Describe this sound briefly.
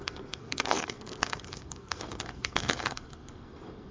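Foil wrapper of a Panini Prizm football card pack being torn open and crinkled by hand, in a string of sharp crackles and rips.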